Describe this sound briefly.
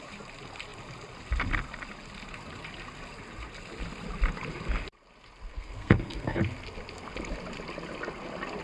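Underwater sound heard through a dive camera housing: a steady watery hiss.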